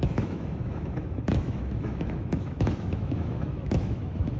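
Fireworks display: aerial shells bursting in quick succession, several sharp bangs over a continuous low rumble of further explosions.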